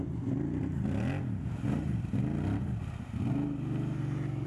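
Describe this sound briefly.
Kawasaki Brute Force 750 ATV's V-twin engine with a Muzzy exhaust running steadily.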